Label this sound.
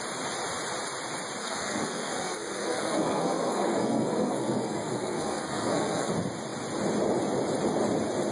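rain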